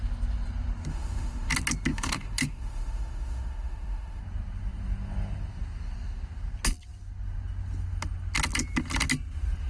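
Air rifle shooting at iguanas. A quick run of metallic clicks about one and a half seconds in as the action is cycled to chamber the next pellet, then one sharp shot about six and a half seconds in, then another run of clicks as it is cycled again. A steady low rumble lies underneath.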